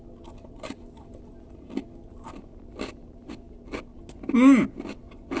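A hard, crunchy ginger snap cookie being bitten and chewed, heard as a string of short, crisp crunches about two a second. A brief voiced hum rises and falls in pitch near the end.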